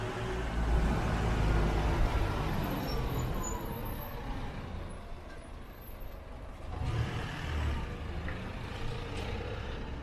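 A minibus engine running as the bus drives slowly past close by, its low rumble swelling twice as it goes.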